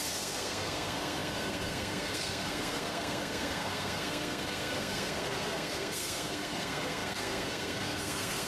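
Injection molding machine running with the mold clamped shut, giving a loud, steady mechanical hum and noise, broken by a few short hisses.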